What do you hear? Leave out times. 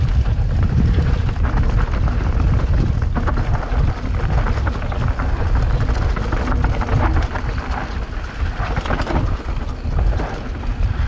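Wind buffeting the microphone of a camera riding on a mountain bike descending a dirt trail, with a heavy low rumble, the tyres rolling over dirt and the bike rattling in many small clicks.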